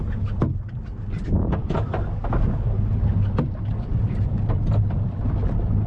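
Noise aboard a small fishing boat at sea: a steady low hum under wind buffeting the microphone, with scattered sharp knocks and slaps.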